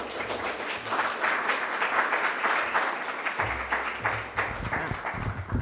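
Audience applauding: dense clapping that starts abruptly, holds steady, and tapers off near the end, with a few low thumps in the last couple of seconds.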